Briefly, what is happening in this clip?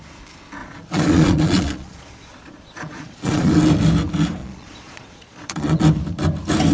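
Hand filing of a Stihl chainsaw chain: a round file drawn across the cutting teeth to sharpen them.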